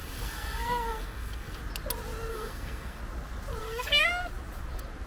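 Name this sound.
cat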